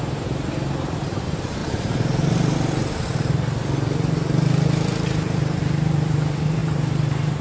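An engine running steadily with a low hum, growing louder about one and a half seconds in and fading away near the end, like a motor vehicle passing slowly.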